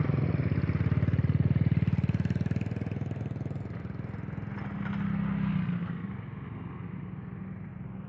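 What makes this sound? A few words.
engine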